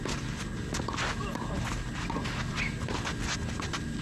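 Tennis rally on a clay court: footsteps shuffling and scuffing on the clay, with several sharp knocks of the ball off racket and court. The loudest is a racket strike right at the end.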